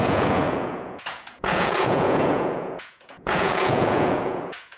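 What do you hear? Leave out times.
QWK electric blowback Walther P99 gel blaster firing.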